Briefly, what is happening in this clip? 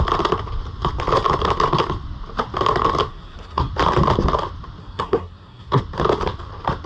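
Netherland Dwarf rabbit digging with its front claws at a corrugated-cardboard cat-scratcher roll: repeated bouts of rapid scratching and scraping with short pauses between them, muffled by a camera case.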